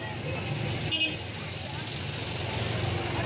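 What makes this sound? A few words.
car horn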